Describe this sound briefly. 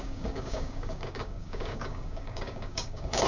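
Hands handling and opening a cardboard trading-card box.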